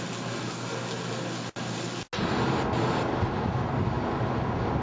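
A welding arc hissing steadily over a low electrical hum for about three seconds. After a sudden cut there is a steady rushing noise with a low rumble from aboard a ship at sea.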